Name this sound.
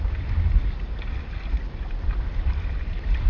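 kayak paddle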